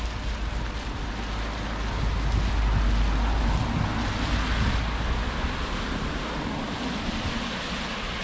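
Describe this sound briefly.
Wind and heavy rain on a camera microphone.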